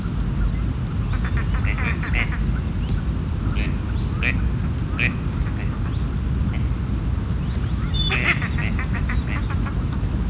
Most of the sound are by a family of Gadwall ducks, including the high squeak. It is a moorhen pattering across the lake surface and later splashes are a great crested grebe diving underwater. A heron looks on silently. The heavy bass in this recording comes from an industrial area some distance away.
Deutschland, 15 September 2021